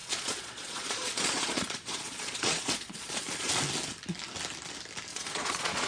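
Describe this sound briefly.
Clear plastic packaging of a diamond painting kit, a bag holding strips of small drill packets, crinkling irregularly as it is handled.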